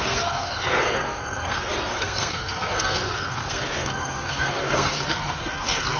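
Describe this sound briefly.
Steady rustling hiss on a body-worn camera's microphone as the wearer pushes through dense undergrowth, with leaves and branches brushing against it.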